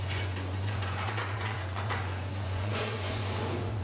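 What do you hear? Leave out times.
Kitchen clatter: metal utensils scraping, stirring and knocking against pots and dishes in quick irregular strokes, over a steady low hum.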